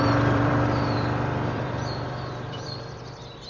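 A vehicle's low engine hum fading steadily as it drives off, with birds chirping several times.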